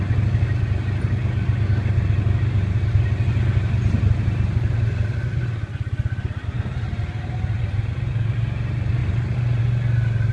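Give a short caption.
ATV engine running steadily at an even pitch, a low drone with no revving, mixed with rattling as the machine bounces over rough, rocky dirt trail.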